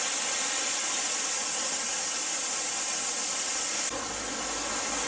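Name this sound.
waterfall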